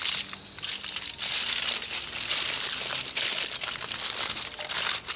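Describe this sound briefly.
Aluminum foil crinkling and crumpling in quick, irregular rustles as hands fold and crimp it tightly around a stuffed fish.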